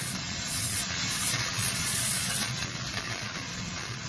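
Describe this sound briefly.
Tofu and garlic sizzling in oil in a hot nonstick wok.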